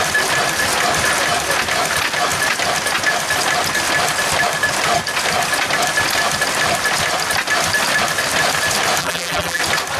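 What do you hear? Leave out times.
Vintage open-crank stationary engines with large flywheels running, a busy clatter of rapid mechanical clicks and knocks.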